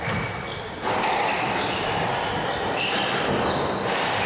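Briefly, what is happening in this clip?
Squash rally in an echoing hall: the ball smacks off rackets and the court walls again and again, with short shoe squeaks on the court floor over a steady murmur of spectators.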